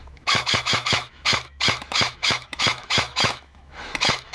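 A G&G CM16 Raider L airsoft electric rifle firing a string of quick single shots, about four or five a second, with a short pause near the end before three more.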